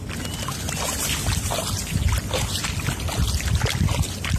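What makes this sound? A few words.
water splashing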